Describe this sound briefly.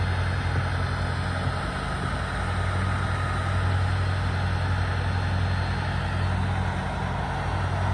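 Handheld electric heat gun running steadily, its fan motor humming and blowing hot air, the low hum growing louder and softer now and then.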